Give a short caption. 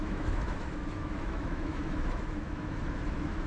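Cabin noise of a Boeing 787-10 taxiing after landing: the steady rumble of its Rolls-Royce Trent 1000 engines at idle and the aircraft rolling on the taxiway.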